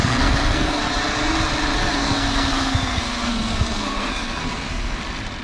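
Pulley trolley of a wooden seat swing rolling along a steel cable: a steady whirring whose pitch rises and then falls, with a low rumble underneath.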